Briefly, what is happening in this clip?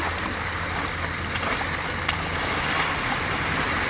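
A shallow river running steadily, a light even rushing of water.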